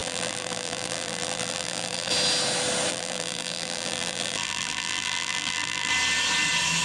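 Circular saw running through a sheet of T1-11 plywood siding in a long cut, the motor whining steadily under the noise of the blade in the wood. About four and a half seconds in, the blade clears the sheet and spins freely with a cleaner, steadier whine.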